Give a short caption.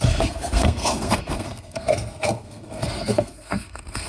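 Cardboard shipping box being handled: torn flaps scraping and crumpled kraft packing paper rustling, with irregular small knocks and rubs.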